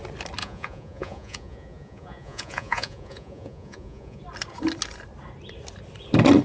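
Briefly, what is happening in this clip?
Hard plastic Trackmaster toy engine being handled and turned over: scattered small plastic clicks and light knocks.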